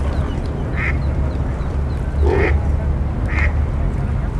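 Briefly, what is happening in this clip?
Mallard duck quacking.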